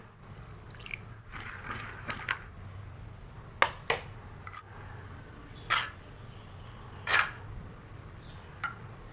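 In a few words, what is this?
kitchen utensils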